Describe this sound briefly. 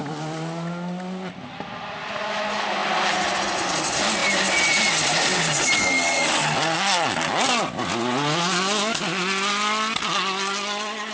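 Several rally cars pass one after another at full speed on a tarmac stage. Their engines rev hard, with the pitch climbing and dropping sharply through gear changes and lifts.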